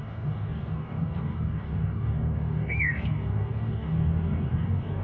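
A car pulling up with its engine running, a low steady rumble. A brief wavering squeak sounds about two and a half seconds in.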